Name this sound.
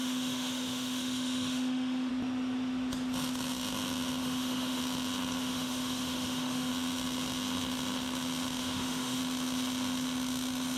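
fume extractor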